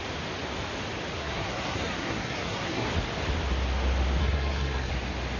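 Housatonic River rapids rushing below a bridge: a steady roar of white water. A low rumble joins in about three and a half seconds in.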